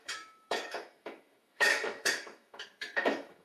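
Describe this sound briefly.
Metal shelf bracket clinking and clattering against a slotted metal wall standard as it is worked into the standard's slots: a few light ticks.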